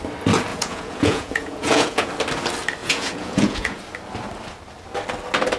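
Irregular footsteps and knocks in a small wooden hut: a scatter of short thuds and clicks, with no steady rhythm.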